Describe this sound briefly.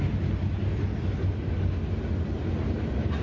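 Norfolk Southern freight train passing close by.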